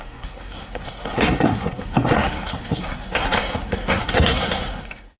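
Bicycle clattering and bumping across bare dirt ground, with several hard thuds: the loudest about a second in, a cluster of knocks a second later, and a heavy low thud near the end. The sound cuts off abruptly just before the end.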